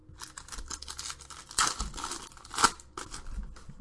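Foil wrapper of a trading-card pack being torn open and crinkled by hand, in short crackly bursts that are loudest in the middle, with one sharp crack about three seconds in.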